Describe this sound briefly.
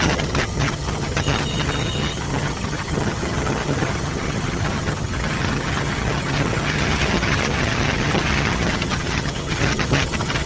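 Heavy wind buffeting a microphone moving at road speed on a motorcycle, with engine and tyre noise underneath.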